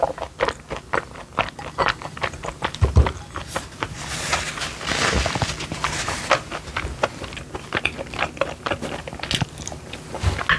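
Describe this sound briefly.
Close-miked eating sounds: a person chewing and swallowing spoonfuls of creamy rosé tteokbokki sauce, with many small clicks of a spoon against a glass bowl.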